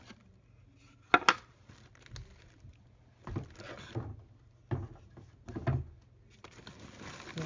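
Wooden craft pieces knocking and clacking together as they are handled, with the sharpest knock about one and a half seconds in and a few more after. Near the end, a plastic bag crinkles.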